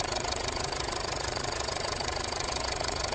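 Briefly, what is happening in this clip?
2014 Mercedes-Benz GLK250 BlueTec's 2.1-litre four-cylinder diesel idling steadily, heard with the hood open.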